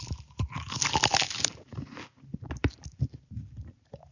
monster bite
this sound can be used in a horror or a creature scene. its perfect for a giant creature
horror, bite, eating, giant, monster, creature, squish, crunch